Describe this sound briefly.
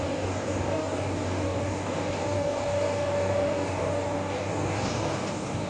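Hydraulic excavator's diesel engine running steadily under load while it digs and loads soil into a dump truck, its hydraulic whine rising and falling with each movement of the boom. A few short, sharp knocks.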